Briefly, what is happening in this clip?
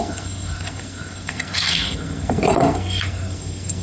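A manual T50 staple gun being loaded: a few light metallic clicks and scrapes as the spring-loaded pusher rod is drawn out of the magazine.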